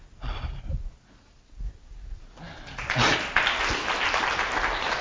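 Audience applauding in a hall, the clapping rising from about two and a half seconds in and continuing steadily, after a few soft low thumps near the start.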